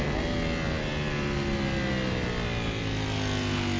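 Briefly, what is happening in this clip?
Ducati Panigale V4's V4 engine heard onboard at track speed in a high gear, with steady wind rush.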